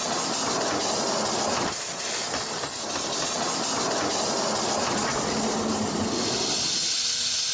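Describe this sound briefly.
Small homemade electric toy locomotive running along its miniature track: a steady hiss with many irregular clicks and rattles.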